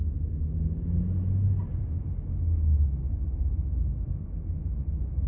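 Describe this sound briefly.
2020 Chevrolet Equinox 1.5-litre turbocharged four-cylinder engine running under way, breathing through a K&N filter in a modified stock airbox, with a steady low rumble of engine and road.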